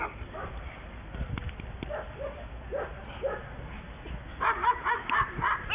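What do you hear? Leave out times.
Dobermann on the leash giving short whining yelps.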